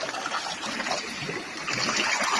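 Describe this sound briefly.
Small sea waves washing and splashing against a rocky shore.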